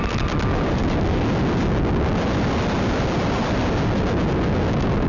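Wind rushing over a GoPro microphone as a rider is carried at speed on a B&M dive coaster: a loud, steady, dense rush of wind noise that covers everything else.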